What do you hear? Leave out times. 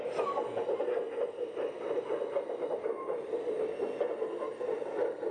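Kabolite K970-200 1/14-scale RC hydraulic excavator running and travelling on its metal crawler tracks: a steady mechanical hum under a rapid, continuous clatter of track links.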